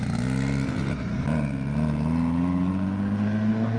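A vehicle engine revving: its pitch rises and falls twice, then climbs steadily for about two and a half seconds as it accelerates, and drops off near the end.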